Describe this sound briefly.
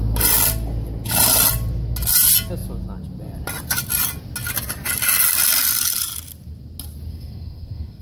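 Steel trowel scraping over a concrete driveway slab in repeated short, irregular strokes, working wet concrete mix into a crack.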